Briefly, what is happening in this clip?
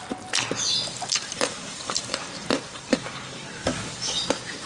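Close-miked mukbang eating sounds from a person chewing a mouthful of rice eaten by hand: irregular sharp wet clicks and lip smacks, with fingers working the rice and sambal on the plate.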